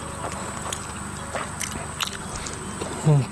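Close-up eating sounds: a man chewing cooked bird meat and rice eaten by hand, with scattered wet mouth clicks and lip smacks. About three seconds in there is a short 'mm' of enjoyment that falls in pitch.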